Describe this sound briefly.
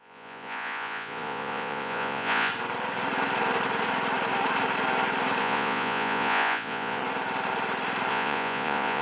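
Engine-driven forage chopper running steadily.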